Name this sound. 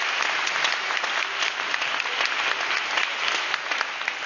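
applause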